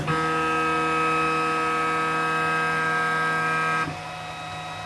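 Hobby CNC machine's stepper motors whining steadily as the axis drives the pen across the paper. The whine stops abruptly about three and a half seconds in, leaving a fainter steady hum.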